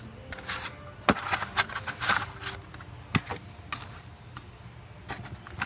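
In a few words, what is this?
handling noise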